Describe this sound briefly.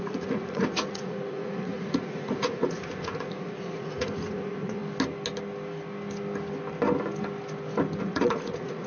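Small metal parts clicking and knocking as they are handled over a steady low hum.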